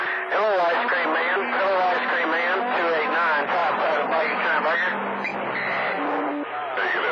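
CB radio receiving distant skip stations on channel 28: several garbled voices over the radio, overlapping one another, with steady low tones running underneath.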